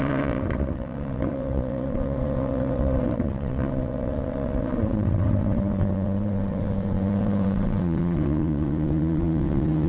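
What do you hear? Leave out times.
Ferrari FF's V12 running through a Tubi Style exhaust while driving. The note holds steady pitches that step and glide up and down several times, with a few short, louder, brighter stretches under harder throttle.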